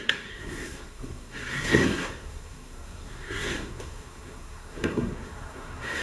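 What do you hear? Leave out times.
Screwdriver and snap ring clicking, knocking and scraping on a 4L80E overdrive clutch housing as the ring is worked into its groove by hand, without a spring compressor.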